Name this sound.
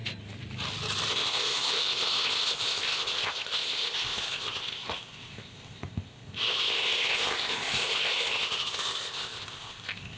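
RC car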